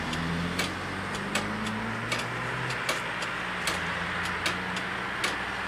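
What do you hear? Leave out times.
Cars driving off over a level crossing.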